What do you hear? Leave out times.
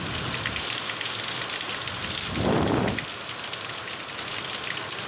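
Heavy rain falling on brick paving and a tractor's metal bonnet, a dense steady hiss full of fine drop ticks. A few short low whooshes sound through it.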